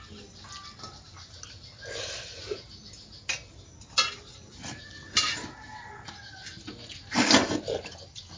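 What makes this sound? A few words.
rooster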